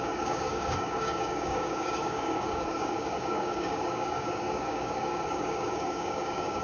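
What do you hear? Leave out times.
Lanz Bulldog's single-cylinder two-stroke hot-bulb engine running steadily on its first start in decades.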